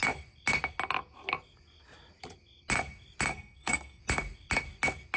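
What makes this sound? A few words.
hammer on anvil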